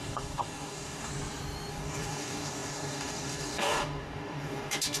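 Steady low hum of a pizza vending machine running. There are a few clicks at the start, a brief sharp noise about four seconds in, and a quick run of clicks near the end.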